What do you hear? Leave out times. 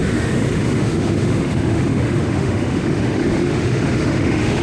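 Steady low rumble of city street traffic, with no single vehicle standing out.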